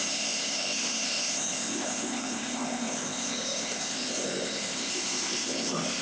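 Cordless T-blade hair trimmer (outliner) running with a steady hum as it trims stray hairs along the hairline.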